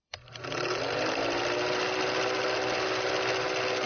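Film projector running: a sharp click, then a steady, fast mechanical clatter with a hum that rises a little in pitch over the first second as it comes up to speed.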